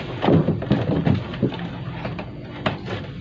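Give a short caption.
Irregular knocks, clicks and rattles of a washing machine's casing panels being handled.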